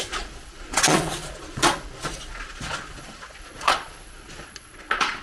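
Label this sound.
footsteps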